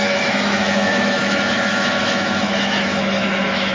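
A motor running at a steady speed, an even drone that holds one pitch throughout.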